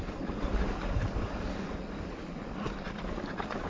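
Wind buffeting the camera's microphone as a mountain bike rolls fast along a dirt singletrack, with the rumble of the tyres and scattered clicks and rattles from the bike over the rough ground, more of them near the end.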